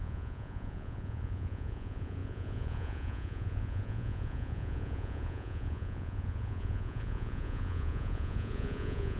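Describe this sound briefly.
Street traffic.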